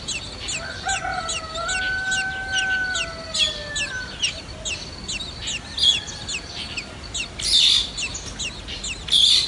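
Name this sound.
baby birds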